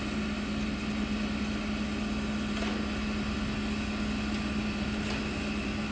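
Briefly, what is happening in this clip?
SZ 33-037, a German class 52 2-10-0 steam locomotive, standing at rest under steam.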